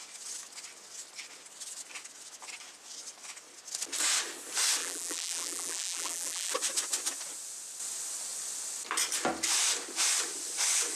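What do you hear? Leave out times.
Small diecast model-car parts clicking and clattering in a plastic tub, a quick run of sharp clicks.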